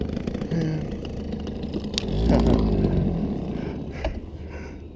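Small boat outboard motor running steadily, a low rattling drone.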